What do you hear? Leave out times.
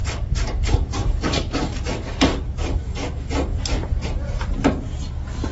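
Hand rivet nut tool being worked to snug up a threaded insert.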